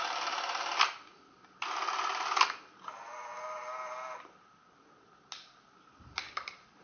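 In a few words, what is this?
movie camera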